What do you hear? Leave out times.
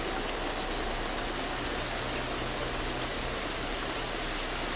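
A steady, even hiss like rain.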